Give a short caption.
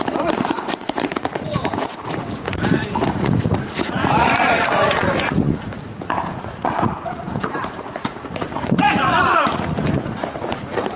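Players' voices calling out on an outdoor basketball court, over the quick patter of sneaker footsteps running on concrete and a basketball bouncing.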